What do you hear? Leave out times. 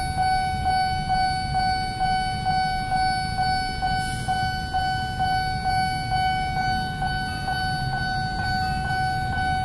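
Railway level crossing warning bell ringing continuously in a steady pulsing pattern, over a low rumble of wind and traffic.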